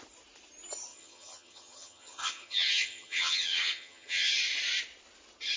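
Black-crowned night heron nestlings giving harsh, hissing begging calls, each under a second long. They start faint about two seconds in and grow louder and more frequent.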